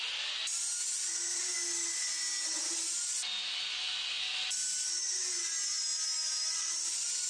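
Electric angle grinder switched on about a third of half a second in, its motor whining at full speed, then the disc cutting into a steel bar with a loud steady hiss that changes a few times as the disc bites and eases off.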